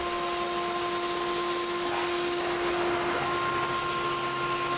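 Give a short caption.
Multicam 304 M Series CNC router running: a steady, high-pitched spindle whine and motor hum over a continuous rushing noise as the gantry moves the cutting head along its path across the sheet.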